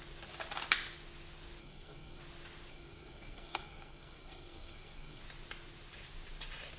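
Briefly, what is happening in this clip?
Sketchbook pages being handled and turned: a few short paper rustles and clicks.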